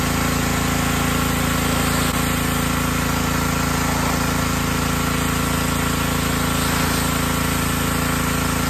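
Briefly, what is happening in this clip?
Honda gas pressure washer's single-cylinder four-stroke engine and pump, just started and running steadily under load with a high steady whine.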